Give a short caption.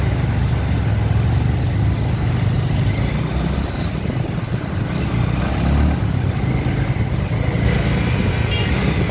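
Steady low engine rumble and road and wind noise from a vehicle moving through traffic.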